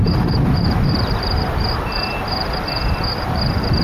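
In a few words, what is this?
insect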